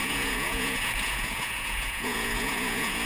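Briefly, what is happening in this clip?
Dirt bike engine, heard from the rider's helmet, revving up and down over a rough trail.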